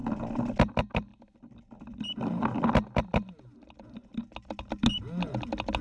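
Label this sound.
paintball marker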